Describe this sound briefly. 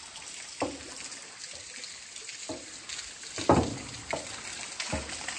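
Water trickling and sloshing, with scattered footsteps and knocks.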